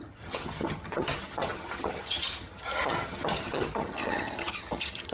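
A door being opened, followed by a run of clicks, knocks and rustling as people move about.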